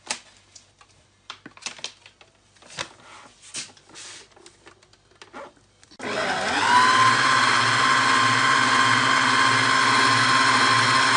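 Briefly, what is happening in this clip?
A few faint taps and clicks.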